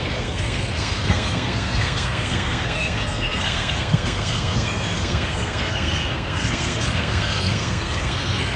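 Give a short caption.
Steady low background rumble with small birds chirping over it.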